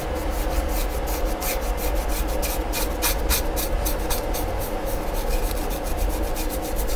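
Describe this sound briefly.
Stiff flat paintbrush scratching over the rough plaster-and-cork walls and wooden timbers of a scale model house in many quick short strokes: dry-brushing a tan highlight.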